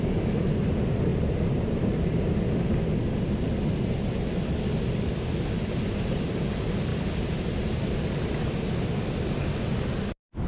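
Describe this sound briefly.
River water pouring over a low mill dam: a steady, heavy rush.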